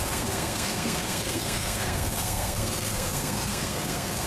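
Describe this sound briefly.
Steady hiss of a soft-wash spray gun spraying cleaning solution onto clay roof tiles.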